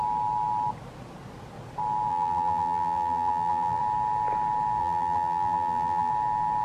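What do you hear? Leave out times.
Emergency Alert System tones from an FM broadcast through a radio speaker: two short buzzy bursts of the SAME header data.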